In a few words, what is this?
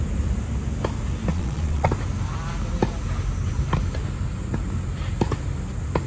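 footsteps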